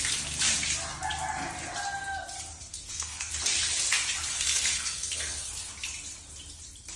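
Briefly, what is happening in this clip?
Shower spray hissing as it pours over a wet dog and splashes onto a tiled floor, swelling and fading as the stream shifts.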